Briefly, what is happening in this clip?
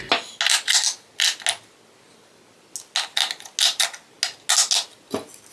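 AAA batteries clicking and rattling as they are handled and pressed into a multimeter's plastic battery compartment: a series of short, sharp clicks and knocks with pauses between them.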